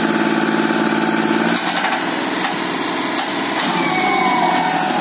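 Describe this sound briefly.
John Deere 5055 tractor's diesel engine running under heavy load as it pulls a loaded sugarcane trolley, hard enough to lift the front wheels off the ground.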